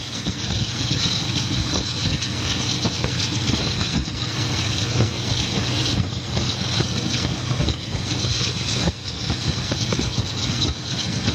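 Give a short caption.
Passenger train running at speed, heard from an open coach window: a steady rumble and rush of wheels on the track, with a few short knocks scattered through it.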